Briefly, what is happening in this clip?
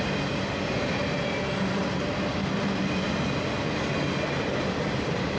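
Freight train of enclosed autorack cars rolling past at speed: a steady, loud rumble of steel wheels on rail.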